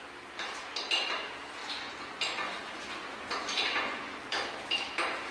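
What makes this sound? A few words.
chain hoist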